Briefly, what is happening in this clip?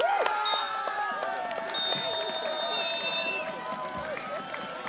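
Referee's whistle blowing a short blast.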